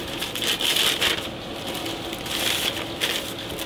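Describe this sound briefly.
Paper-wrapped burgers and a brown paper bag being handled: crisp crinkling rustles in several short bursts.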